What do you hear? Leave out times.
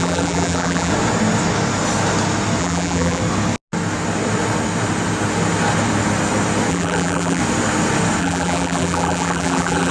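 Gas torch flame hissing steadily while melting gold, over a low steady hum.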